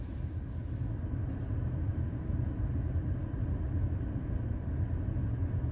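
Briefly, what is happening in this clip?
Steady low rumble inside the cabin of a parked car with its engine idling.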